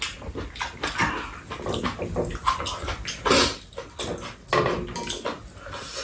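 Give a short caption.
Two people eating ramen: repeated slurps of noodles and broth, with metal chopsticks and spoons clicking against the bowls between them.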